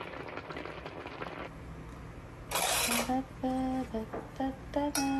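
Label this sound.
boiling water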